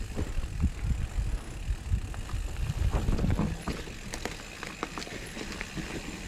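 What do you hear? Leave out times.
Mountain bike descending a forest trail: tyres rolling over dry leaf litter and dirt, the bike rattling and jolting over bumps, with the rear freehub ticking while coasting.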